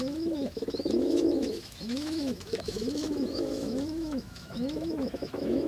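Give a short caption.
Doves cooing.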